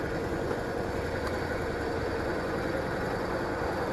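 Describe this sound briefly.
Yamaha DragStar Classic's V-twin engine idling steadily at a standstill.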